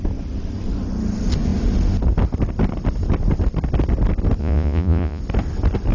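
Jet boat running at speed through whitewater rapids, heard under heavy, choppy wind buffeting on the boat-mounted camera's microphone.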